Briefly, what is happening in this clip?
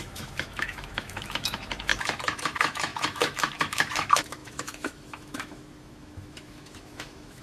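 Kitchen handling sounds.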